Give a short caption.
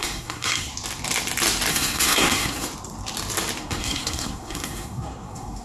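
Clear plastic film crinkling as a processed cheese slice is peeled and pulled out of its wrapper.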